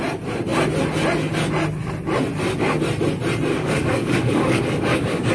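Handsaw cutting plywood formwork in quick, even back-and-forth strokes, about four or five a second.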